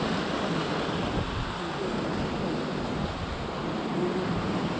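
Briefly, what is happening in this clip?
Steady rush of a swollen, muddy river running far above its normal level after a typhoon, with wind buffeting the microphone.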